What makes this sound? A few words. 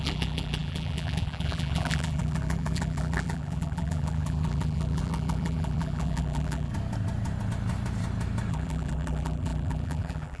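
moped engine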